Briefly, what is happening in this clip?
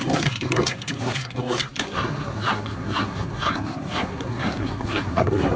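Brastemp Clean BWC11 top-loading washing machine agitating during a rinse: water and clothes sloshing in a fast, rhythmic back-and-forth, as vigorous as turbo mode although turbo is off.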